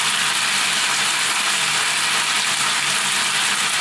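Chicken pieces frying in vegetable oil in a frying pan, giving a steady sizzle, with grated carrot and onion just tipped in on top.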